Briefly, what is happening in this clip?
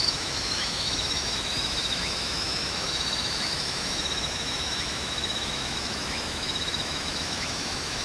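X400 quadcopter's rotors whining high and thin, the pitch wavering and dipping and rising again as it manoeuvres in flight.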